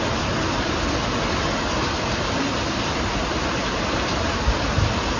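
Heavy rain falling steadily, an even hiss without a break.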